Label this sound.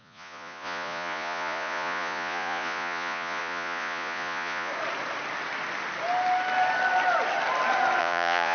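audience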